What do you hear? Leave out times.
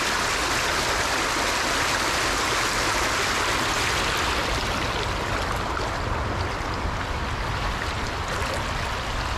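Stream water rushing steadily.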